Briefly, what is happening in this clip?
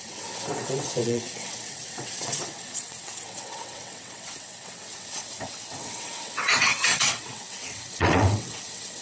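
Kitchen clatter of dishes and utensils as an egg is fetched and cracked.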